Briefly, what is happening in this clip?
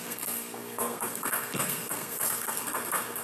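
A badminton rally: sharp clicks of rackets hitting the shuttlecock and short squeaks of shoes on the court floor.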